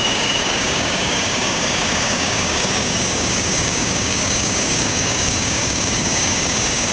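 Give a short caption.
Boeing C-17 Globemaster III in flight, heard from inside the cargo hold with the paratroop door open.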